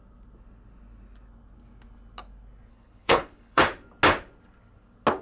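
Hammer blows on a steel dapping punch, doming a copper disc in a steel dapping block: three hard strikes about half a second apart, then two lighter taps near the end.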